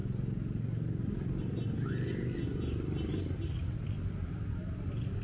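A motor vehicle engine running close by, a steady low rumble.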